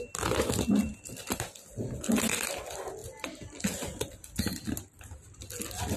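A tape-sealed cardboard parcel and its plastic wrapping handled by hand: irregular crinkling and rustling, with scattered scrapes and taps.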